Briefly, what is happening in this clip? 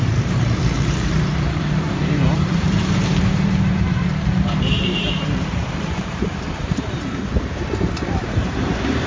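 Road traffic close by.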